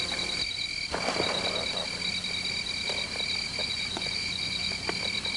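Night-time chorus of crickets and frogs: a steady, high, pulsing trill, with a few faint clicks.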